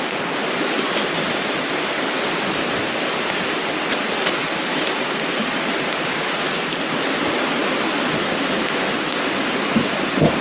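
Wood campfire crackling, with a few faint sharp pops over a steady outdoor hiss, and a short soft thump near the end.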